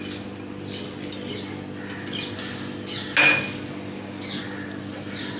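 A single sharp clink of a spoon against the mixing bowl, with a short ring, a little past halfway. A small click comes earlier, over a faint steady hum.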